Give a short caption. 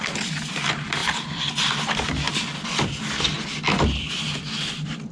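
Sheet of C-temp plastic rubbing and sliding over a paper plan as it is handled, lifted and flexed.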